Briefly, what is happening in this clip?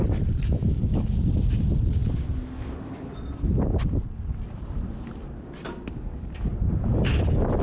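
Wind buffeting the camera's microphone in uneven gusts, a low rumbling rush that swells and drops several times.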